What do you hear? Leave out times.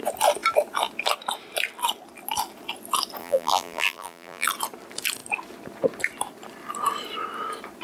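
Close-miked crunching and chewing of crispy fried chicken: sharp crackles of the battered coating as bites are taken. There are two dense runs of crunching.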